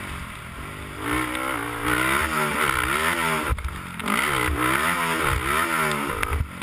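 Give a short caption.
Honda TRX300EX sport quad's single-cylinder four-stroke engine being ridden hard, its pitch rising and falling again and again as the throttle is worked.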